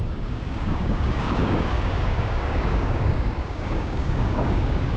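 Ocean surf washing and churning over a rocky shore ledge, with wind buffeting the microphone as a steady low rumble underneath.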